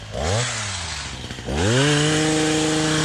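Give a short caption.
Gas pole saw engine revving while it cuts branches.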